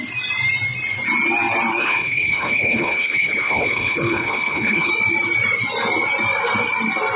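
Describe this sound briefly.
Multirotor drone hovering.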